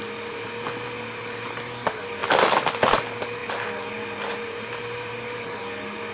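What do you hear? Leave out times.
Compact upright vacuum cleaner running on carpet.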